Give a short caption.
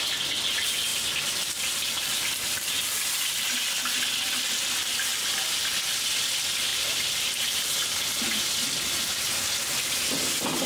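Gyoza dumplings sizzling in hot oil in a black iron wok, a loud steady hiss as more dumplings are laid in.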